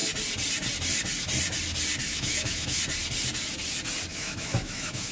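Rust eraser scrubbed back and forth on the wet surface of a King 1000 whetstone, a gritty rasping in quick, even strokes of about five a second. It is cleaning the metal swarf off the stone after sharpening.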